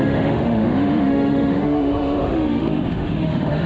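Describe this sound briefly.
Motocross bike engine running hard, its pitch rising and falling again and again as the throttle is opened and closed through the turns and straights of a dirt track.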